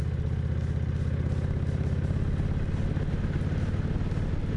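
Kawasaki Vulcan cruiser motorcycle's engine pulling in third gear through a sharp curve, heard from the rider's seat. It gives a steady, low, rapidly pulsing note that grows slightly louder past the middle.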